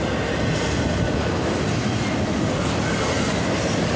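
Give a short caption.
Diesel-hauled CSX intermodal freight train approaching and passing.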